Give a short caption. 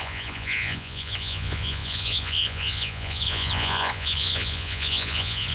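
A dense chorus of small birds chirping continuously.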